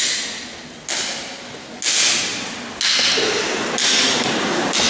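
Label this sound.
stepping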